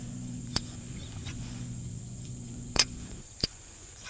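Steady high-pitched insect drone, with three sharp clicks, the loudest about three seconds in. A low hum underneath stops about three and a half seconds in.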